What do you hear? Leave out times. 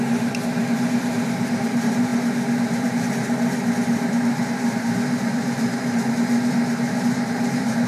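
Steady low mechanical hum with one strong buzzing tone and fainter higher tones, unchanging throughout.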